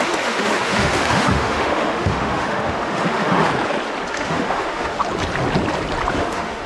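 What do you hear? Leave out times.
Kayak moving on river water.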